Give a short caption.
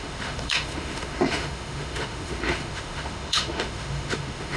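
Close-miked biting and chewing of firm green mango slices, with scattered small wet mouth clicks.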